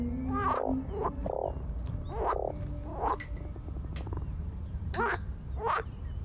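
Frogs croaking: about eight short croaks at irregular intervals, with a pause of more than a second past the middle. A low held tone runs under the first croaks and stops about half a second in.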